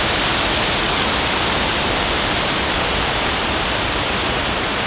Tempelhofer Feld, Berlin, Deutschland - autumn morning wind
bright autumn morning, breeze in poplars
(SD702, AT BP4025)
Berlin, Germany